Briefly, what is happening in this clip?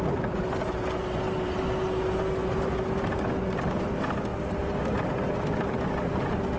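Steady engine and cab noise from inside a Land Rover on the move.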